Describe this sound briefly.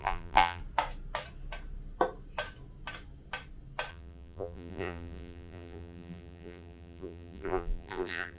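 Spatula scraping and tapping sliced onion and chopped garlic out of a stainless steel bowl into a frying pan.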